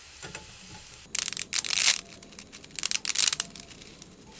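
Bacon and garlic sizzling in a frying pan, then a bundle of dry spaghetti snapped by hand: two loud bursts of crackling snaps and a short one near the end.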